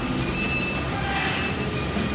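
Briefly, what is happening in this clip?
Deck machinery on a salmon tender whines with shifting pitch as a crane handles a brailer bag.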